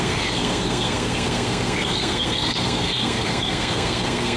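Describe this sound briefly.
Wild birds chirping and calling in short, scattered notes over a steady background hiss of outdoor ambience.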